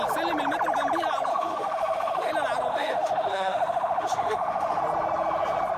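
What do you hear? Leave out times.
Emergency vehicle siren sounding continuously with a very rapid warble, over voices of people in the street.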